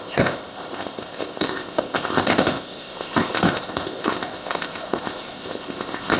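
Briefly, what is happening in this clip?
Campfire crackling quietly.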